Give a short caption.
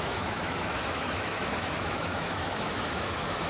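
Mountain creek water rushing steadily over rocks and down a small waterfall, a constant even wash.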